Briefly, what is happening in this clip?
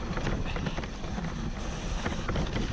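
Wind buffeting the microphone of a GoPro riding on a YT Capra 29 enduro mountain bike as it descends a dirt forest trail, with tyre noise on the dirt and sharp clicks and rattles from the bike.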